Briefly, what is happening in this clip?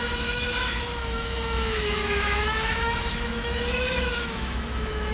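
The twin electric motors and propellers of a Z-2 bicopter RC model in flight make a steady whine.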